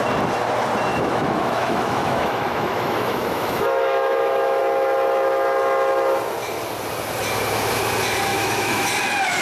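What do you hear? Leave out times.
Amtrak passenger train passing at high speed.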